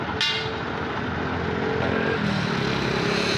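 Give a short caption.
Steady rumble of vehicle and engine noise.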